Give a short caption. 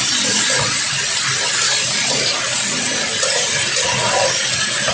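Diced zucchini and bell pepper hitting hot oil in a nonstick wok.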